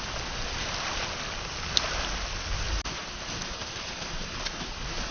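Wind on the microphone: a steady outdoor rush with a gusting low rumble. A brief high chirp sounds a little over one and a half seconds in.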